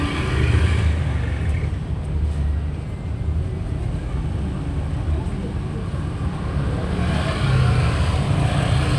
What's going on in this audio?
Soundscapes > Urban
distant and passing motorcycles baskoro 01
Ambient recording of distant motorcycle traffic recorded from a side street nearby a main road in the Baskoro area of Tembalang, Semarang City. The sound of a motorcycle passing by me can be heard in the end at around #00:14.
distant-traffic, field-recording, motorcycles, street, traffic, urban